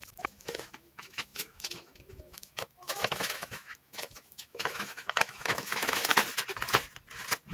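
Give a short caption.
Sheets of paper rustling and crinkling as a hand-coloured paper doll and a folded paper booklet are handled, folded and turned over.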